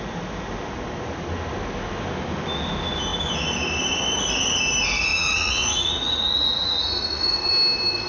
Breiter Gang. Kranaufrichtung, 7.8.2009
Hamburg, Germany